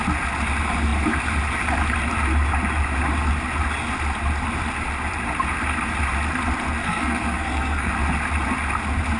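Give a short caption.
Steady rush of water along the hull of a sailboat heeling close-hauled under sail, with wind on the microphone and a few small ticks from the rigging or fittings.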